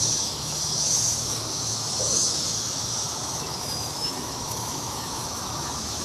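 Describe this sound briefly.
Brood X periodical cicadas buzzing in the trees, a high chorus that swells and fades several times. These are the first songs of newly emerged adults, with only a few of them singing.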